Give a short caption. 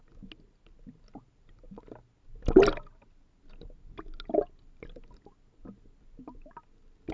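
Muffled underwater water movement heard through a submerged camera, with scattered soft clicks and knocks.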